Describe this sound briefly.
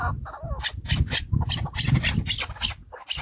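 A partridge calling: long runs of rapid, repeated clucking notes.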